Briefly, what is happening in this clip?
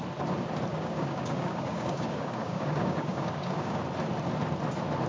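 Steady rain with a low rumble of thunder underneath.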